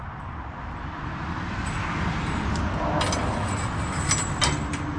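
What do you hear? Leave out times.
Thin steel band blade being handled on an EZ Boardwalk 40 band sawmill during a blade change, walked off and onto the blade wheels.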